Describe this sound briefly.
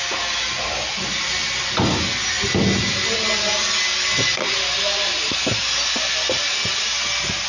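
Scattered knocks and clicks of a square plastic LED ceiling panel light being handled and pushed into its ceiling cut-out, over a steady hiss.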